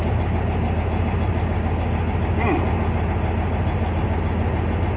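Steady low drone of a semi-truck idling, heard from inside its sleeper cab.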